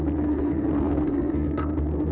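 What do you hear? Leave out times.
Riding noise picked up by a camera mounted on a moving road bicycle: a loud, steady rush with a constant hum and a low rumble underneath.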